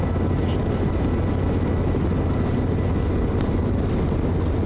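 Harley-Davidson V-twin motorcycle cruising at a steady speed: a steady, low engine drone with road and wind noise.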